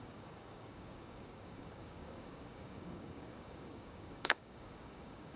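A .177 air-rifle slug strikes the target once, about three-quarters of the way in, with a single sharp crack over a faint steady background. A few faint high chirps come about half a second in.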